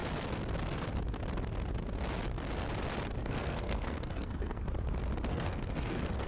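Steady road and wind noise of a car travelling at speed, heard from inside the moving car.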